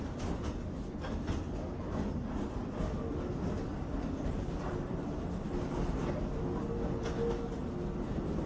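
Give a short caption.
Metre-gauge train running along rough track, the carriage rumbling and rattling with the wheels clacking over rail joints.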